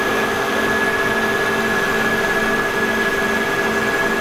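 Flood drainage pumps running: a steady machine hum with a constant high whine over it.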